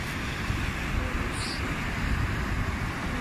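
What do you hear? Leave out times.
Steady wash of sea surf with wind buffeting the microphone in uneven gusts.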